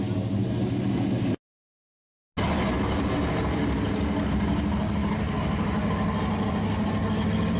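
A classic car's engine running at low speed with a steady burble, broken by a sudden gap of silence lasting about a second, beginning just before one and a half seconds in.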